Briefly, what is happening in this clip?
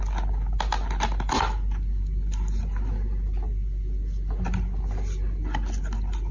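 Cardboard product box and its packaging being handled and opened by hand.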